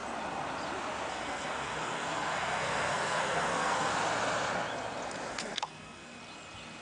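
A car driving past on the road, its tyre and engine noise swelling to a peak about three and a half seconds in and then fading. Two sharp clicks follow about five and a half seconds in.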